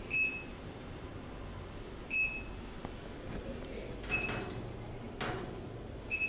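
Spatula stirring and scraping thick masala in an aluminium kadai. A sharp, ringing metallic clink comes about every two seconds.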